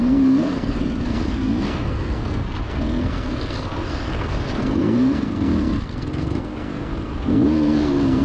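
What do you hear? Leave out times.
Enduro dirt bike engine revving up and down again and again, heard close up from the rider's own camera.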